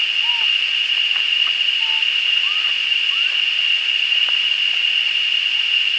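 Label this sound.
insects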